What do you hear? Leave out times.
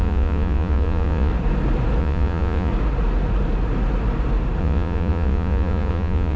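Steady road noise of a car cruising at highway speed: tyre and engine rumble, heaviest in the deep bass, with a faint steady hum over it.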